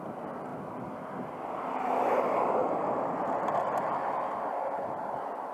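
Riding noise from a road bike on an asphalt lane, a steady rush of wind and tyre noise that swells louder about one and a half seconds in and eases off over the next few seconds.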